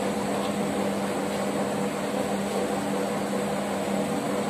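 Steady room tone: an even hiss with a constant low hum, unchanging throughout.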